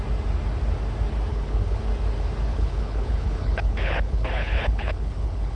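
Union Pacific double-stack intermodal freight train rolling past: a steady low rumble and rush of wheels on rail. About three and a half seconds in come two short bursts of hiss, each starting and stopping sharply.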